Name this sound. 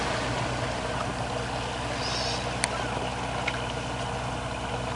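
outboard motor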